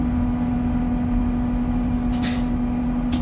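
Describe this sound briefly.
Mercedes-Benz eCitaro electric bus heard from inside while under way: a steady whine from the electric drive holds one pitch over a low road rumble. A few brief rattles break in.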